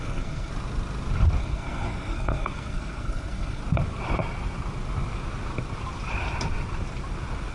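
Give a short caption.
Trash pump's small engine running steadily, heard as a muffled low rumble while it draws water out of the flooded cabin through its suction hose.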